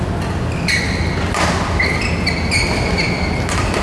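Badminton rally: shoes squeaking on the court mat in short high squeals, with sharp racket strikes on the shuttlecock, the loudest about one and a half seconds in and another pair near the end.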